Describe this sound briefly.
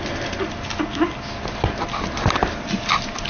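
Yorkshire terriers and their puppies moving about on a hardwood floor: a few scattered sharp clicks of claws on the wood.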